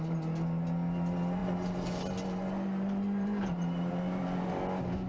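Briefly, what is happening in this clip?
Renault Clio Rally5 rally car's engine heard from inside the cabin, running under load at fairly steady revs. The pitch dips a few times.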